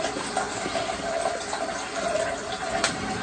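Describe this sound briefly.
Tap water running steadily into a bathroom sink as it fills, heard faintly.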